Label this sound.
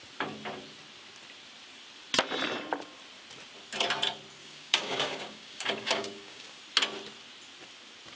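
rebar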